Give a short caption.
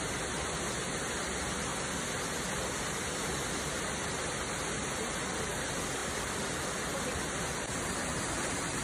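Water of Mae Sa Waterfall rushing in a loud, steady roar of falling water.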